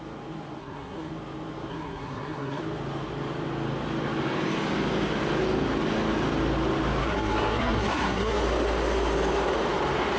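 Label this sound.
vehicle engine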